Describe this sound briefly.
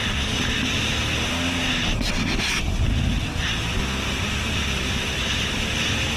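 Jet ski engine running under way, its pitch rising and falling with the throttle, over steady wind and water-spray noise on the mounted camera.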